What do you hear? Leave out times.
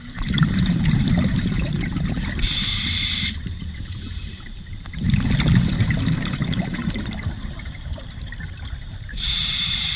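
Scuba breathing heard underwater: a short hissing inhale through the regulator.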